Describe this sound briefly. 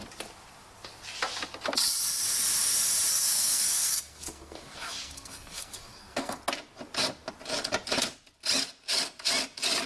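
Hand tools working on metal parts in a car's engine bay, with irregular clicks, knocks and rattles.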